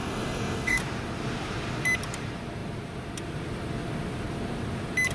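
Panasonic microwave oven's keypad giving three short high beeps, with a few sharp relay clicks from the control board in between. No magnetron or fan hum comes on: the oven lights up but does not heat.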